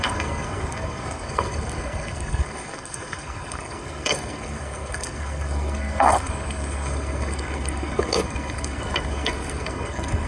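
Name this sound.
tongs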